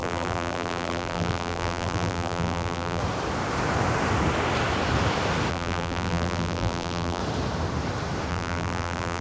Sasino, at the beach - wind surge
high waves blasting on the shore, pleasant wind gusts accompanying